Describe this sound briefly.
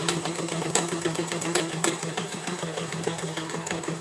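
CNY E900 portable embroidery machine stitching a design: a rapid, steady needle rhythm over a motor hum, with scattered sharp ticks as the hoop carriage moves the fabric.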